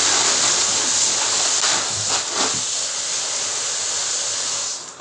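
Kitchen tap running into a sink, a steady hiss of water, with a sharp knock a little under two seconds in. The water stops about five seconds in, followed by a couple of knocks.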